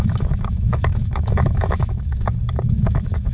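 Vehicle driving fast over a rough dirt road, heard from inside the cab: a steady low rumble of engine and tyres with frequent irregular knocks and rattles as it bounces over bumps and gravel.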